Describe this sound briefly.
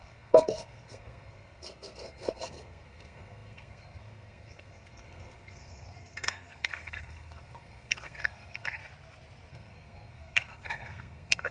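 A few scattered light clinks.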